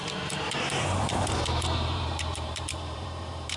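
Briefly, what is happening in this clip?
Steady low hum of a car cabin, with a scattered run of sharp clicks from a small handheld camera being handled and its controls worked, coming in two flurries.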